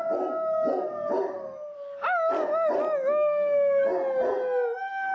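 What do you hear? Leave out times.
Dogs barking and howling: a few separate sharp barks.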